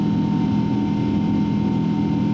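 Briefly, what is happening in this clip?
Boeing 777-200's Pratt & Whitney PW4000 turbofan engines at climb power, heard inside the cabin next to the wing: a steady low drone with a steady whining tone above it.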